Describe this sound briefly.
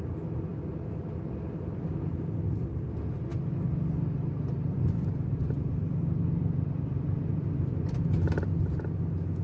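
Car driving along, heard from inside the cabin: a steady low rumble of engine and tyre noise.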